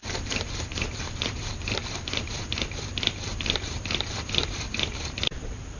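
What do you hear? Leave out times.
Bow drill turning a bamboo tube bit against soapstone.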